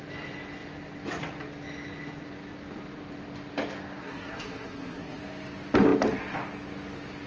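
A few sharp knocks and clicks as test-lead clips are pressed against the copper segments of a large DC armature's commutator and the armature is handled, the loudest a double knock about six seconds in, over a steady hum.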